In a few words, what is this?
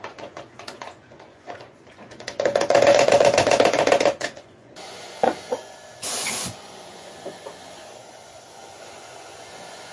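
spray gun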